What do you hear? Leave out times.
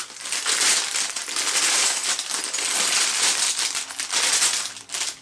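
Plastic Lego polybags crinkling loudly as they are handled and pulled out of a cardboard shipping box.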